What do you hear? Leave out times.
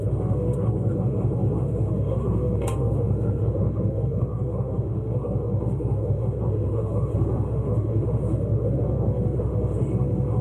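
Fishing boat's engine running with a steady, loud rumble.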